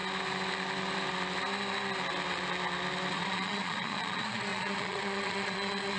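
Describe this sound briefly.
Hexacopter's six electric motors and propellers whirring steadily and loudly, heard from the camera on the craft itself, with a hiss of rushing air underneath. The pitch wavers a little now and then as the motors adjust speed.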